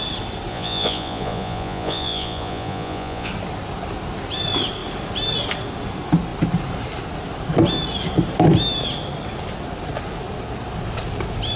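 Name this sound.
hive lid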